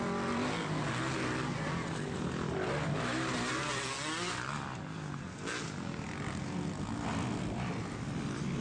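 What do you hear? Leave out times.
Several motocross dirt bike engines racing, revving up and down again and again as the riders accelerate and back off around the track and over the jumps.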